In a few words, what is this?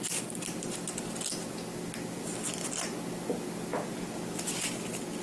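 cat pawing paper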